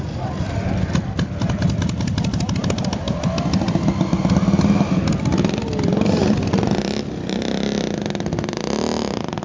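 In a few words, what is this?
motorcycle engine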